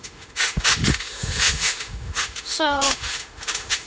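Handling noise from the phone that is filming: a run of knocks, rubs and dull thumps on its microphone as it is picked up and repositioned, lasting about two seconds.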